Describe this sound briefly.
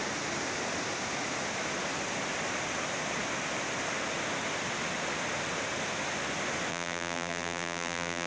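Waterfall: white water plunging over rock ledges into a pool, a steady, unbroken rushing noise.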